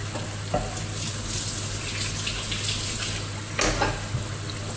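Chicken pieces simmering and sizzling in a wet sauce in a wok, with a wooden spoon stirring and knocking against the pan a few times, the loudest knock just before four seconds in.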